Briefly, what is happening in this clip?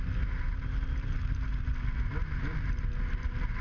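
Kawasaki Z750's inline-four engine running as the motorcycle is ridden, its pitch rising and falling gently with the throttle, under heavy wind noise on the microphone.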